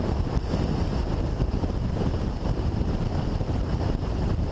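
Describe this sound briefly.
BMW touring motorcycle cruising at steady road speed: a constant rush of wind over the microphone mixed with engine and tyre drone, with no change in speed or revs.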